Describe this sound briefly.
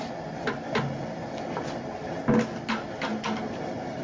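Live crayfish being tipped from a plastic bucket into a pot of boiling water on a propane cooker, with a series of sharp clatters and knocks.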